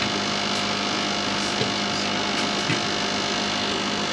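Steady electrical hum over a hiss of background noise, with two faint clicks about one and a half and two and a half seconds in.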